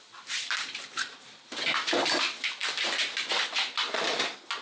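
Dog making short, irregular vocal sounds while playing, starting about two seconds in after a quiet moment.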